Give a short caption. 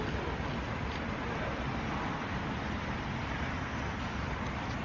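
Gas pump running as fuel flows into a car, over a steady rumble of traffic.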